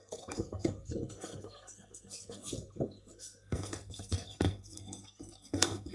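A spoon stirring flour into cake batter in a plastic bowl: faint, irregular scraping and tapping.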